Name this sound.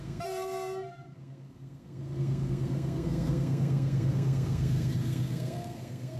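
freight train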